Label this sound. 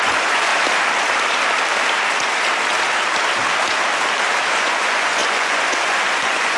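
audience applause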